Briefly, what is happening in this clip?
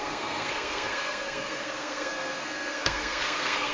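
Roborock Flexi Pro cordless wet-dry floor vacuum running in eco mode as it is pushed over a wooden floor: a steady motor whine over a hiss that swells louder several times.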